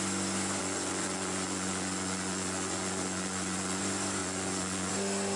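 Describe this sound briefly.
Engine, most likely a fire engine's pump, running steadily under a constant hiss.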